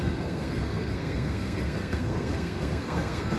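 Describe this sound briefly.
Freight train of loaded tank cars and hopper cars rolling past, a steady noise of steel wheels running over the rails.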